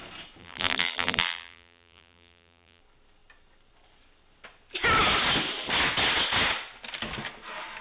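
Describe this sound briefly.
Rapid gunshot-like pops in volleys.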